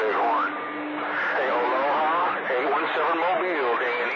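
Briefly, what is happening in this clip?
CB radio receiving channel 28 skip: distant operators' voices coming through the radio's speaker, narrow and hard to make out over a steady hiss, with a steady low tone running underneath.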